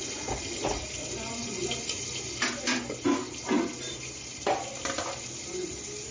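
Rice and water boiling in an aluminium pot, a steady bubbling hiss. A spoon stirs the pot, and several sharp clinks of the spoon against the pot come a few seconds in.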